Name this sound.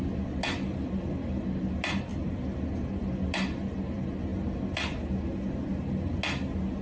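metronome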